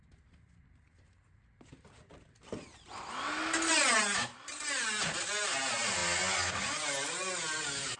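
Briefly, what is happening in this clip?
Handheld grinder grinding rust off a pickup's steel wheel arch, throwing sparks. The motor's pitch dips and recovers repeatedly as the disc bears into the metal.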